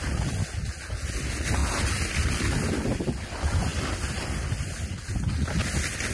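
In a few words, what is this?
skis on snow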